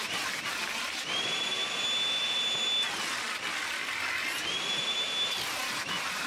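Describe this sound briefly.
Table saw running.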